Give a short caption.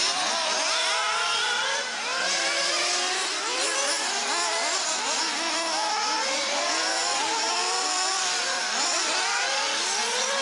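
A field of 1:8-scale nitro off-road RC buggies racing, their small two-stroke glow-fuel engines revving up and down. Many engine notes rise and fall over one another without a break as the cars accelerate and brake around the track.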